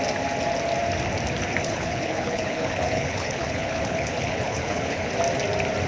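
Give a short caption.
Rain falling steadily and faintly, with scattered single drops ticking on nearby surfaces.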